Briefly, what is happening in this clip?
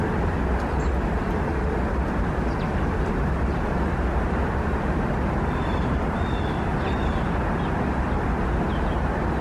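Steady outdoor background rumble, like distant traffic.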